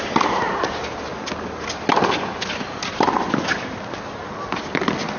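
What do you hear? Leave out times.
Tennis rally on a hard court.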